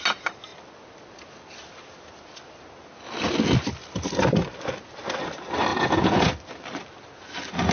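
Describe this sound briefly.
Rocks being shifted and set by hand, stone scraping and grinding on stone and gritty ground, in irregular bursts with sharp knocks.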